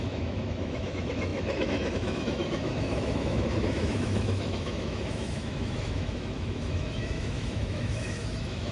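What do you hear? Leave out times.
Double-stack intermodal freight train's well cars rolling past at close range: a steady, low rolling noise of steel wheels on the rails.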